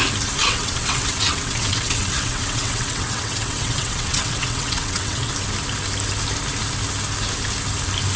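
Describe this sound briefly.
Potato bajji, gram-flour-battered potato slices, deep-frying in hot oil: a steady sizzle with scattered small pops and crackles.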